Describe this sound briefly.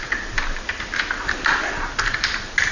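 Typing on a computer keyboard: a run of irregular key clicks, a few of them louder than the rest.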